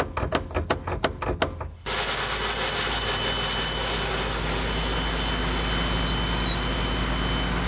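Rapid metallic knocking, about five strikes a second, from a tool working a seized stanchion pin out of a boat stand. About two seconds in it gives way to a sandblaster spraying: a steady, loud hiss over a low engine drone.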